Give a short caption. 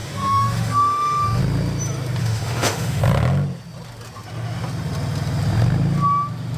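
Rock buggy's engine revving hard in repeated throttle bursts as it crawls over boulders. The pitch rises and falls.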